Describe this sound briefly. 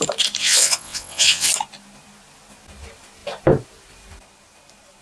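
Dark chocolate chips rattling and scraping in a glass bowl as it is handled and stirred.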